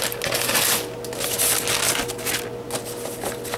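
Tissue paper rustling and crinkling in irregular bursts as it is lifted and folded back inside a gift box.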